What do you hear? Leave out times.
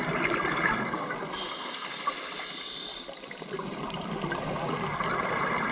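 Scuba breathing underwater.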